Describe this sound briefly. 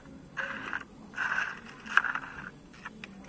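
Hard plastic toy pieces handled and set down on a concrete floor: scattered light clicks and short scrapes.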